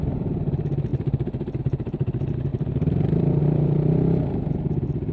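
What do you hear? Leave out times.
Dual-sport motorcycle engine heard up close from the bike itself while riding a rough dirt track, its note rising and falling with the throttle and gear changes.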